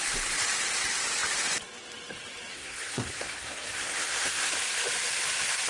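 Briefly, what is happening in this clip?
Fish cake strips in a spicy sauce sizzling in a frying pan while a spatula stirs them, with scattered scraping clicks.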